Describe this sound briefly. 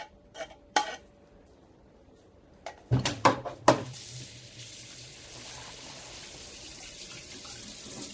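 A spoon scraping and knocking against a cooking pot in irregular clicks as cooked oatmeal is scooped out into a ceramic bowl.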